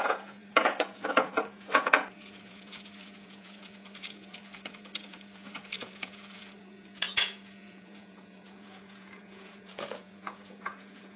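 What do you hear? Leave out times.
Kitchen utensil clatter.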